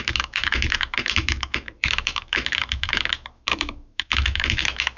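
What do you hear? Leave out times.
Typing on a Monokei x TGR Tomo custom mechanical keyboard with lubed and filmed Zaku switches in an aluminium plate, GMK keycaps and no foam: fast, continuous keystrokes. A few brief pauses break the typing.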